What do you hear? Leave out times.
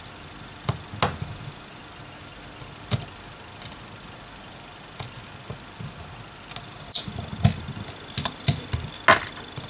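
Scattered small clicks and taps of tools and small parts on an iPhone 7 being put back together.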